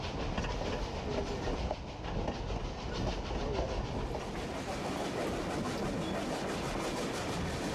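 Durango & Silverton narrow-gauge steam train running along the line: a steady, loud rumble of the moving train with an even, fast rhythm of ticks through it.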